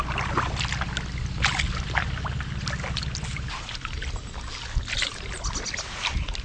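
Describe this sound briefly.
Kayak paddling at an easy pace: the carbon double-bladed paddle dipping and splashing.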